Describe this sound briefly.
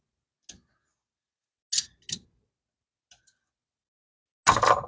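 Rubber coolant hose being trimmed with a hand cutting tool: a run of short clicks and snips.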